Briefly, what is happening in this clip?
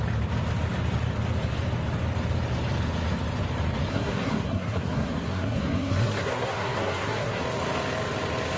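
Super Stock drag cars' engines running at the starting line.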